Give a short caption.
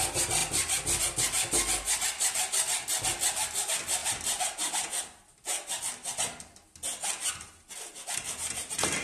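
Small hand hacksaw cutting through a plastic hose with a metal core, in rapid back-and-forth strokes broken by a few short pauses.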